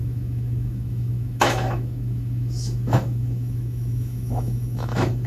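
A steady low hum with a few soft clicks and knocks scattered through it.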